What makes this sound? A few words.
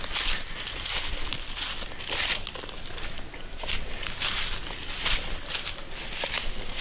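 footsteps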